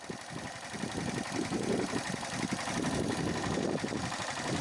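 Yamaha SR125's single-cylinder four-stroke engine idling.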